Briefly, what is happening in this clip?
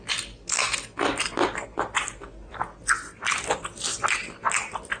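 Close-miked chewing of a mouthful of fish curry and rice, with a quick, irregular run of wet mouth clicks and smacks.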